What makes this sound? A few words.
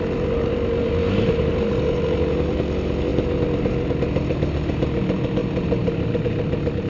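dirt bike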